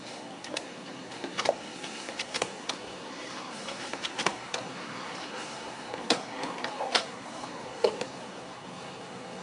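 Soft, sticky dough for spring roll wrappers pouring from a metal bowl into a wide metal basin: scattered small clinks and wet squelches over steady background noise.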